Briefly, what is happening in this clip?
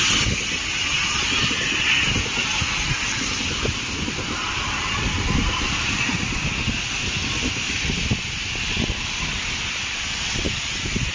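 Steady loud hiss of steam escaping from the LNER A3 Pacific steam locomotive Flying Scotsman.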